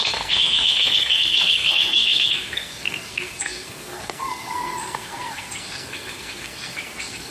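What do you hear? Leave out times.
Dawn chorus of forest birds.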